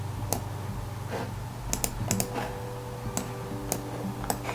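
Laptop keyboard and mouse clicks, about ten sharp clicks scattered unevenly, over a low steady hum.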